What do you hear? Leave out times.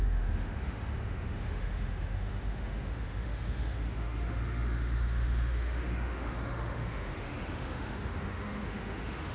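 Road traffic: cars passing one after another, each swelling and fading.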